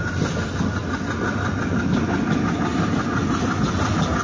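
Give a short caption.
Express train running steadily along the track, heard from inside a coach: a continuous rumble of wheels and carriage, with a faint clatter over the rail joints.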